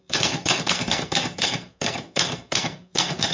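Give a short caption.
Manual typewriter being typed on.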